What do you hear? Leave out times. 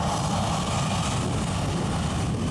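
Twin jet engines of a WestJet Boeing 737 at takeoff thrust, a loud steady roar.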